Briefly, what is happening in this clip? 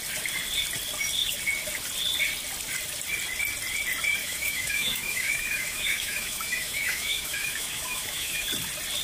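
Night chorus of small chirping callers, rapid chirps repeating steadily in two pitches over a faint hiss.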